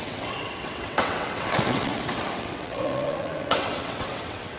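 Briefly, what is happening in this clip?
Badminton rackets hitting a shuttlecock again and again in a doubles rally, with short high squeaks of shoes on the court floor between the hits. Voices carry in the hall.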